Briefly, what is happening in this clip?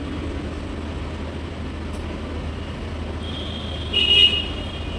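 A hot-air rework station blows steadily on a small IC on an iPhone display's flex cable to melt its solder, over background street traffic.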